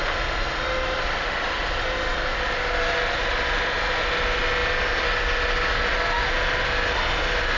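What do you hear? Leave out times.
Heavy vehicle engine running steadily as the tracked crawler drives and works its crane arm.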